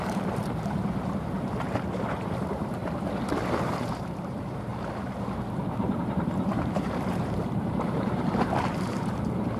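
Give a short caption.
Steady low engine hum of a small coastal sand carrier passing by, mixed with wind buffeting the microphone and the wash of water.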